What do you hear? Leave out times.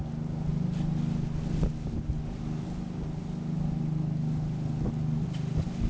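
A trawler's inboard engine drones steadily under way, with water rushing and churning along the hull and wind on the microphone. A few short sharp sounds stand out over the drone.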